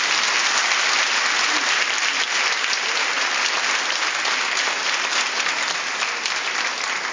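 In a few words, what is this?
applause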